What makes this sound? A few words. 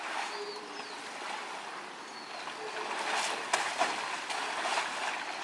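mud splashing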